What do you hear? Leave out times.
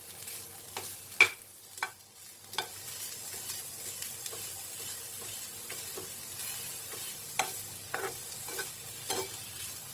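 Steel spoon stirring and scraping grated coconut and lumps of jaggery in a nonstick frying pan over low heat.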